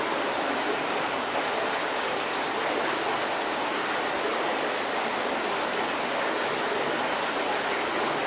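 Stream water rushing steadily over rocks, an even hiss with no changes.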